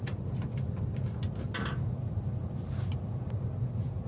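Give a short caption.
A steady low rumble in the background.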